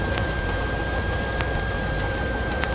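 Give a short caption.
Steady drone of a Cessna 172M's four-cylinder Lycoming engine in flight: a low hum with a single high whine that slowly sinks in pitch, and scattered faint clicks.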